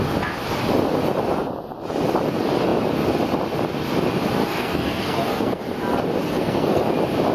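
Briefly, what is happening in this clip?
Airbus A320 jet engines running at low taxi power as the airliner rolls past, mixed with heavy wind buffeting on the microphone.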